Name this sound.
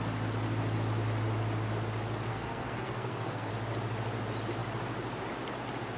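river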